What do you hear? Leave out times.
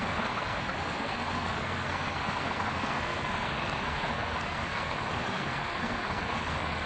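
Loud, steady rushing noise without any pitch, like running water.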